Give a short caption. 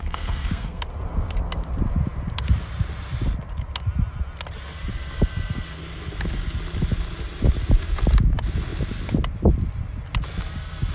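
RC crawler's electric motor and gearbox whirring as it tows a small trailer.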